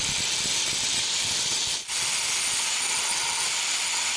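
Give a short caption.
Angle grinder's abrasive disc grinding the steel of a leaf-spring knife blank, a steady high whine over a harsh hiss.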